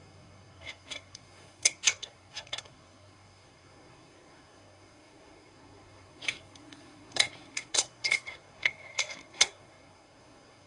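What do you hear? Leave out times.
Sharp metallic clinks of a wrench working the nut of a harmonic balancer installer, pressing the damper pulley onto the crankshaft, in three bursts of several clinks each. A low steady hum runs underneath.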